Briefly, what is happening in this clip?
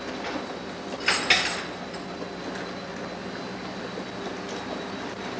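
Steady machinery hum.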